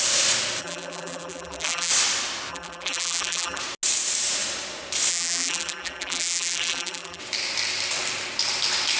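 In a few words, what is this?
arc welder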